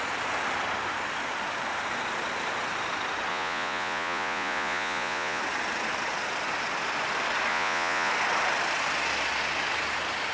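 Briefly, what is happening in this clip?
Road traffic: a steady noise of vehicles passing, swelling a little a few times as they go by.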